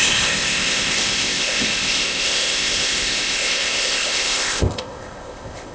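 Kitchen tap running water into an empty passata bottle, a steady hiss that stops about five seconds in with a short knock.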